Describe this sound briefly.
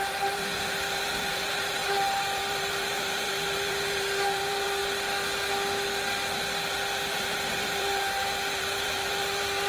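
CNC router spindle carving a relief pattern into hardwood: a steady whine over an even hiss of the bit cutting.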